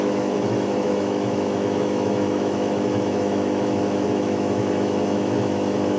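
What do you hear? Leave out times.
Electrolux washing machine running with a steady mechanical hum.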